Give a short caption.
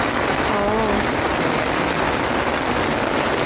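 Heavy rain pouring down steadily.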